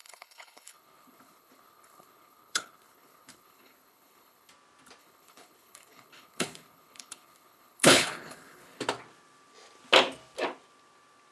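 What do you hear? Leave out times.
Small metallic clicks and taps of a soldering iron and needle-nose pliers working the solder terminals of a power transformer.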